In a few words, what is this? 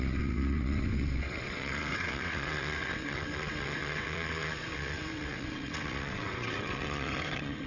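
dirt bike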